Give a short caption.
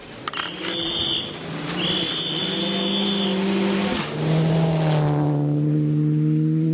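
Rally car engine at full throttle, approaching and getting steadily louder, its pitch rising.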